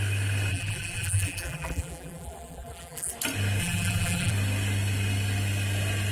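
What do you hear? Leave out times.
Sliding-gate opener motor running in three short bursts as the remote is pressed, a steady low hum each time, with a sharp click at each start and stop.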